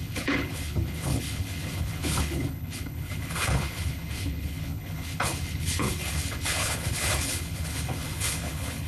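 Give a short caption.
Boning knife cutting and scraping along the bone of a bone-in ham, with short rubbing sweeps and scattered sharp knocks.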